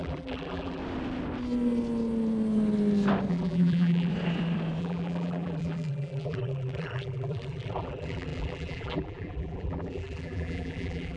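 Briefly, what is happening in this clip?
Suzuki GSX-R600 inline-four motorcycle engine running at steady cruise.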